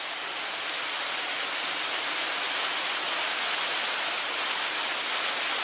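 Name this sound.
flowing water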